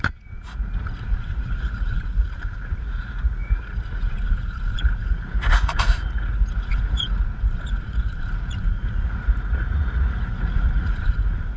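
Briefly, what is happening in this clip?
Wind rumbling on a chest-mounted GoPro's microphone over open water while a spinning reel is cranked against a hooked fish, with a faint steady whine throughout.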